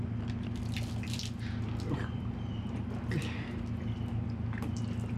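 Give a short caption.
Water gushing and splashing from a plastic water bottle as it is chugged and spilled over a face and shirt.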